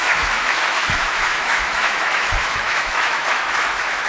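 Audience applauding steadily at the close of a talk, with a few dull low thumps mixed in.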